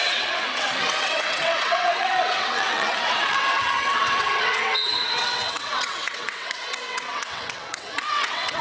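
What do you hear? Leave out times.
A volleyball bouncing on the hardwood gym floor and being struck, repeated sharp knocks, over players and spectators calling out.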